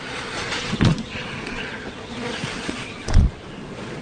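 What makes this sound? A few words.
insects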